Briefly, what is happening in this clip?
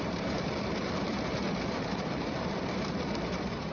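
Rain falling steadily on the roof of a car, a dense even patter.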